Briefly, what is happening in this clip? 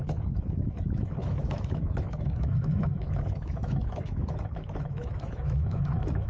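Wind rumbling unevenly on the camera's microphone, with water slapping in small irregular splashes against the hull of a Sunfish sailboat under way.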